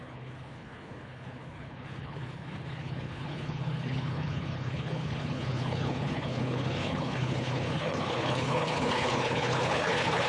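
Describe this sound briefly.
Diesel freight locomotive running with a steady low engine note as it approaches and passes.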